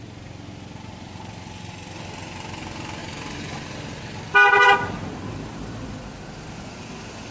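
A car horn gives a short double toot about four and a half seconds in, the loudest thing here, over a steady low rumble of street traffic.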